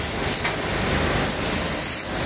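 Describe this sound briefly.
Industrial panel sanding line running, a steady noise of motors and air with no clear pitch.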